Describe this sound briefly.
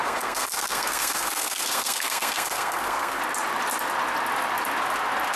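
Water pouring from a watering can onto balcony plants and soil, a steady splashing trickle.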